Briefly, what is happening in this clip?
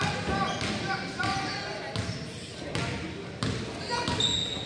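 A basketball being dribbled and bouncing on a hardwood gym floor, with players and spectators calling out, all echoing in a large gym.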